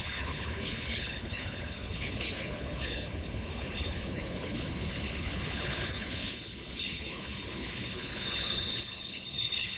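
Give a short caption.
Freight train cars rolling past with a steady low rumble, steel wheels squealing on the rails in thin, sustained high tones at several pitches that come and go.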